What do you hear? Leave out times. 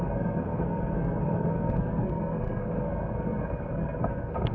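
Golf cart driving steadily, its motor droning at an even pitch over tyre and road noise.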